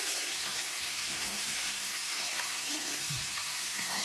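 Flour-coated chicken pieces frying in hot oil in a wok: a steady sizzle, with a metal spatula turning the pieces.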